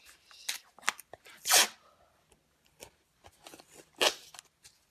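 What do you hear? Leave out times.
A phone being handled close to its own microphone: scattered short rustles and bumps, a few of them loud, with quiet gaps in a small room.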